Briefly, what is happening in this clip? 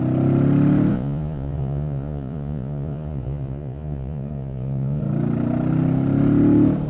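Kawasaki Z650's parallel-twin engine through a Leo Vince EVO carbon exhaust, on the move.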